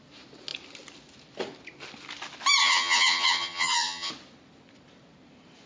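Squeaker in a plush dog toy squeaking as a puppy bites it: a quick run of short, arching squeaks lasting about a second and a half, starting a little before the middle.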